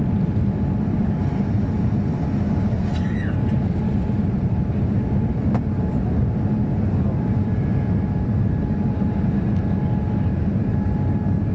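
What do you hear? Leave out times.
Boeing 787-9's Rolls-Royce Trent 1000 jet engines at takeoff thrust, heard from inside the cabin as the airliner lifts off and climbs.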